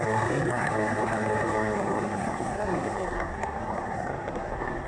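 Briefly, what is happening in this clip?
Motorcycle engine running on the move, its pitch holding steady for stretches and dipping and rising again several times as the rider eases off and speeds up, over a steady rush of wind and road noise.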